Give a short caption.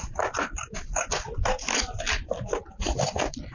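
Scissors snipping through a sheet of card in quick, repeated cuts as a shape is cut out, with two brief pauses along the way.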